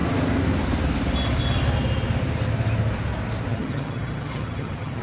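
Roadside traffic noise with a vehicle engine running steadily, louder for the first few seconds and then easing, and a few faint short high chirps.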